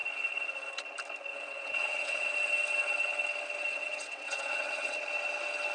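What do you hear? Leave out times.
A trimming tool shaving clay from a bowl turning on an electric potter's wheel.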